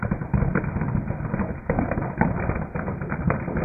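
Dry spaghetti and floral foam crackling and snapping under a slowly rolling car tyre: a string of irregular sharp cracks over a low rumble.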